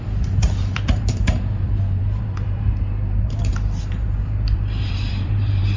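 Computer keyboard keystrokes: scattered key presses in short runs, mostly about a half and three and a half seconds in, over a steady low hum.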